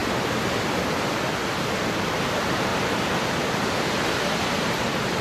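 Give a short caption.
Waterfall: a loud, steady roar of falling water that holds even throughout.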